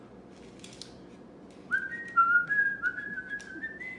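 A person whistling a tune, starting about two seconds in, a single clear line of short notes stepping up and down in pitch.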